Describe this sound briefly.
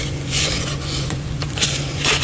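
Steel foothold trap and its chain clinking and scraping against dirt and dry leaves as the trap is worked into the ground.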